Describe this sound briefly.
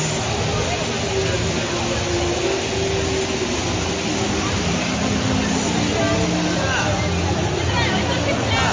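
Steady rushing of an artificial waterfall cascading down rockwork, over an ongoing murmur of many visitors' voices.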